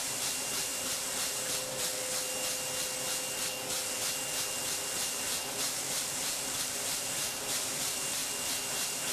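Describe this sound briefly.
Plastic bag-making line with a CT-9914 rotary wicketer running at speed: a steady hissing machine noise with a fast, even pulse as the arms cycle, over a thin steady high whine.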